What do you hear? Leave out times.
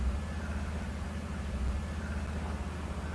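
Steady low rumble of diesel locomotives running under load as they push a railway wedge snowplow through snow.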